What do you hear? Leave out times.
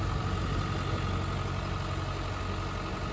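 1991 John Deere 550G bulldozer's diesel engine idling steadily.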